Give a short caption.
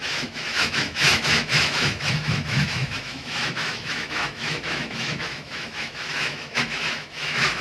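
Hand scrubbing the stainless-steel side panel of a gas stove with a cleaning product, a fast, continuous back-and-forth rubbing against the metal to lift baked-on grime.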